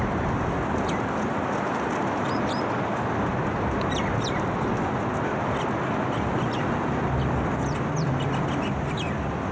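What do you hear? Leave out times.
Common myna calling in several runs of rapid, high chattering notes, over a steady din of city traffic.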